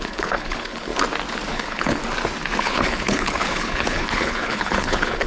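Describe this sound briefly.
Mountain bike rolling over rough ground: a continuous rattling crunch with many sharp clicks and knocks, starting abruptly.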